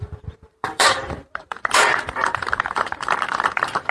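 Two sharp smacks about a second apart, as kicks strike targets held up for them. A quick run of clapping follows.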